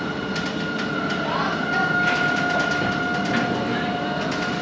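CNC-retrofitted Mammut long-arm sewing machine running: a steady motor whine with held tones over a mechanical hum, and a few light ticks about two to four seconds in.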